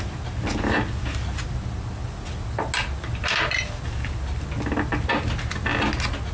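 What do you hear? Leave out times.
Scattered light clicks and short rattles from a diamond painting drill pen picking up resin drills from the tray and pressing them onto the canvas, irregularly spaced, over a steady low hum.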